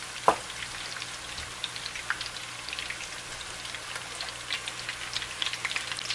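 Squash cakes deep-frying in hot grease: a steady sizzle full of small, dense crackles from the bubbling oil. A single knock about half a second in.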